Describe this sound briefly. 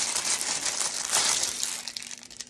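Clear plastic packaging bag crinkling and crackling as it is pulled open by hand.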